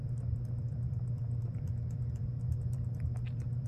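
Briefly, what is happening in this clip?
Keyboard key on a Panasonic CF-54 Toughbook tapped rapidly over and over: F2 being pressed repeatedly during boot to get into the BIOS setup.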